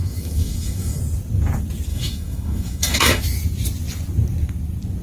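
Low steady hum with a few faint knocks and clicks, the sharpest a little past halfway and another near the end.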